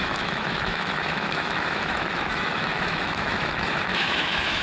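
Marinated pork bulgogi sizzling in a hot pan, a steady hiss that turns a little brighter about four seconds in.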